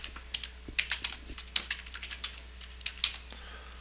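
Typing on a computer keyboard: a fast, irregular run of keystrokes entering short terminal commands, which stops shortly before the end.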